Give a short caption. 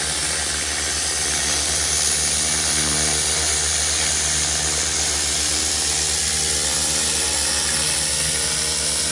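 High-pressure water jet from a pressure washer's telescopic lance spraying onto roof tiles: a steady hiss over the pressure washer's steady low hum.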